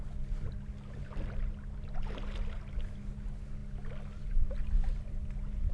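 A small boat's motor running with a steady low hum as the boat moves, with water splashing against the hull now and then.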